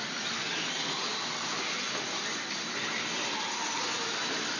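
Several electric radio-controlled short-course trucks racing on a dirt track: a steady whirring of motors, gears and tyres.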